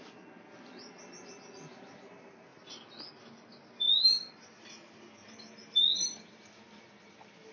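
Small birds chirping in short high notes, with two louder, brief high-pitched calls that glide upward, about three and a half and five and a half seconds in.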